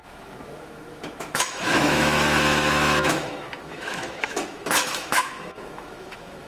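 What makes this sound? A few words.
sewing machine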